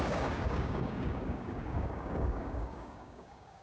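A rumble of thunder rolling and slowly dying away, with a small swell about halfway through.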